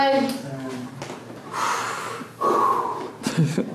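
People laughing: a voiced laugh at the start, then breathy, wheezing laughs.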